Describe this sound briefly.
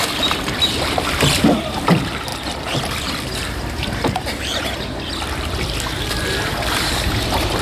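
Wooden rowboat being rowed by hand: the oars knock a few times against the boat and dip into the river water, over a steady background hiss.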